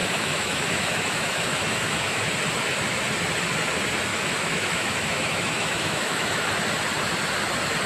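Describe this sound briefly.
Ten-metre waterfall: water falling and rushing steadily, an even noise that does not change.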